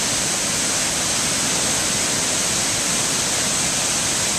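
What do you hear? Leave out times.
The Great Falls of the Passaic River: a waterfall rushing steadily, with an even wash of noise and no breaks.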